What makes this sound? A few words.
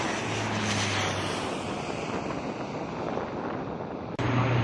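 turboprop aircraft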